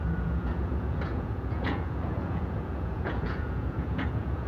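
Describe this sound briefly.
Passenger train rolling slowly out of a station, heard from the open door of a coach: a steady low rumble with irregular clacks and knocks from the wheels and couplings.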